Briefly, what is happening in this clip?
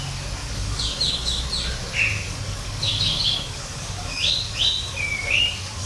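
Greater green leafbird (cucak ijo) singing.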